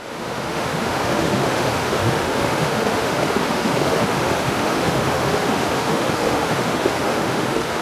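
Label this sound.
stream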